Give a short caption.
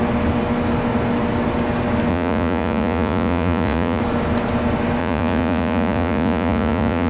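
Large stainless stockpot of water at a rolling boil, giving a steady rushing noise over a constant low hum.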